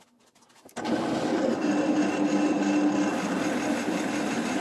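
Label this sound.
power tools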